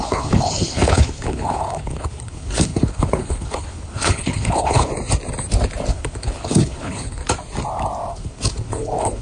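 Quail pecking and tearing at a tray of wheatgrass: many short sharp ticks and snips of the bill on the blades, with a few soft, short low calls in between.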